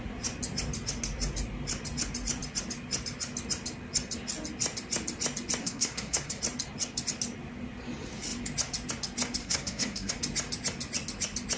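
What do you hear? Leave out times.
Grooming scissors snipping quickly and steadily through a cocker spaniel's long coat, faint. They run in long stretches broken by short pauses.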